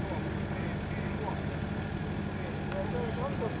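Excavator engine running steadily with a low hum while the bucket is held and eased down over a matchbox, with crowd voices chattering around it.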